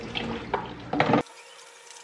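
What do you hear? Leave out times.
Kitchen tap running into a sink while plastic lunch boxes and containers are rinsed and handled, with frequent light knocks and clatters of plastic.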